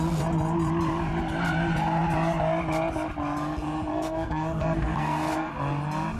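Infiniti G35 coupe's V6 engine held at high revs while the car does donuts, its rear tyres spinning and skidding on dirt. The engine note dips briefly about five and a half seconds in.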